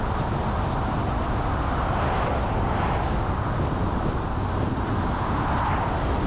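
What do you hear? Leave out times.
Car driving along a road.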